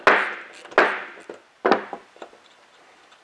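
Three sharp metal clinks with a brief ring after each, and a few lighter ticks, as a wrench and loose parts knock against the hand-crank hoist unit while its nylock nut and axle are taken off.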